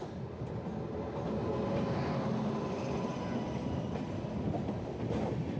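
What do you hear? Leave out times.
Passenger train running on the rails at close range: steady rolling wheel-and-track noise.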